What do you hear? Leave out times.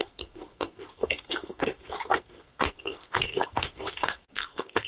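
Close-miked crunching bites and chewing into a white-coated dessert bar on a stick, with crisp crackles between chews.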